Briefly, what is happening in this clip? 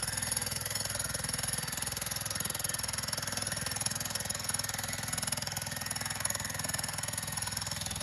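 Jackhammer running continuously with rapid hammering, breaking into rocky ground in a window-well pit where a large rock is in the way.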